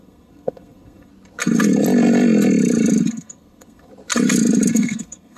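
Gas-powered ice auger being pull-started: its small engine fires and runs for about two seconds, then dies, and on two more pulls it catches again for about a second each time before cutting out.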